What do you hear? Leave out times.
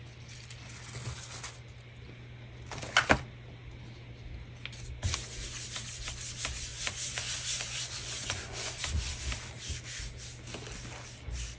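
Paper being rubbed by hand onto a gel printing plate to pull a monoprint: a dry, scuffing rub made of many short strokes.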